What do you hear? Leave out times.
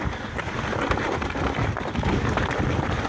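Mountain bike riding down a narrow trail: a steady rush of tyre and wind noise with scattered knocks and rattles from the bike.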